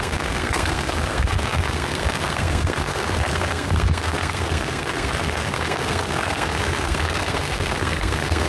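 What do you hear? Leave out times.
Steady rain falling, an even patter with a low rumble underneath.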